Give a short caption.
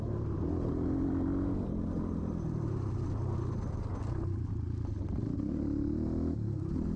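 1991 Honda XR200R's single-cylinder four-stroke engine running under load, its pitch rising and falling again and again as it accelerates, shifts and rolls off.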